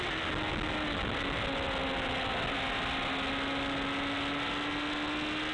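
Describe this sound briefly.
Stock Yamaha FZ6 N's 600 cc inline-four engine, heard from on board at speed on a race track.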